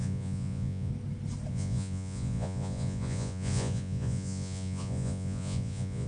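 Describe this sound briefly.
Soft rustling and small clicks of hands handling a T-shirt-yarn basket as a plastic yarn needle is pushed through the stitches.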